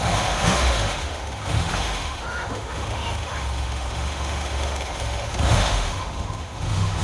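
FSO 125p 1500's overhead-valve four-cylinder engine idling steadily just after being started, heard close up over the open engine bay.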